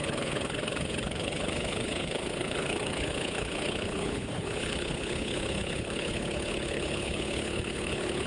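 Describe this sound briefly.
Go-kart engine heard from the driver's seat, running hard with its pitch rising and falling as the driver eases off and accelerates through the corners, under a steady rush of noise.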